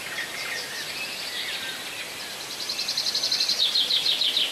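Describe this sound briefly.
Songbirds singing at the waterside.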